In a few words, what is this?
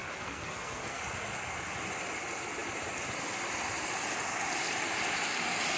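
stream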